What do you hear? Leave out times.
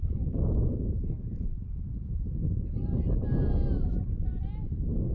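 Wind buffeting the microphone as a steady low rumble.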